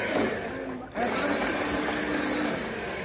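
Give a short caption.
Electric motor of a homemade RC boat running under way with a whine over water rush.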